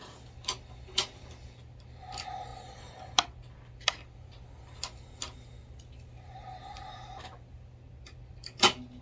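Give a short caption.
A Lee C press being worked by hand to flare 300 Blackout brass cases in a Lee flaring die: scattered light clicks and clacks of brass against the press, with a few short sliding sounds between them.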